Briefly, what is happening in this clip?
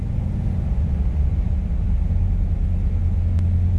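De Havilland Beaver floatplane's engine and propeller running with a steady low drone, heard from inside the cabin during a water landing.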